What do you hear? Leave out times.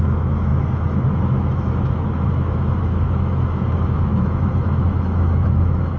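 Steady road and engine drone inside a car's cabin at motorway speed, recorded by the dashcam's microphone.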